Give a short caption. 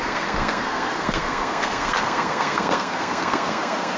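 Steady rush of a river's current running over shallow gravel riffles.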